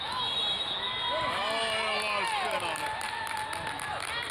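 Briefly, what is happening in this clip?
Indoor volleyball game: players' voices in a reverberant hall.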